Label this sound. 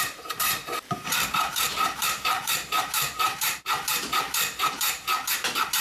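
file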